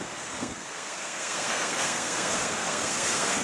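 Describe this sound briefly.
Ocean surf washing and breaking against a rocky granite shoreline.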